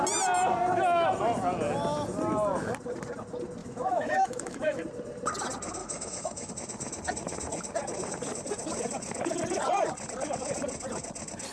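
Players' voices shouting and calling during a futsal game, loudest in the first second or so. From about halfway through, a steady high-pitched whine runs under the fainter voices.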